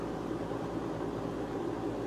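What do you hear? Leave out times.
Outdoor air-conditioning condensing unit running: a steady hum of the compressor and condenser fan, with a few low fixed pitches under a constant whoosh of air.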